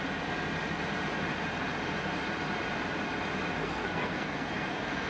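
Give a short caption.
Potatoes deep-frying in a large built-in fryer of hot oil: a loud, steady, unbroken sizzle and bubbling.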